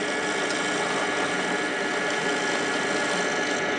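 Axminster AW285PD bench pillar drill running steadily as a 4.5 mm lip-and-spur (brad-point) bit is fed down through a softwood block.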